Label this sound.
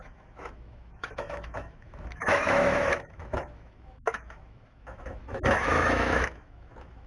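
cordless drill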